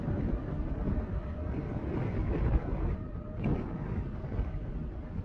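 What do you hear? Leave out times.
Electric bike's motor whining as it rides.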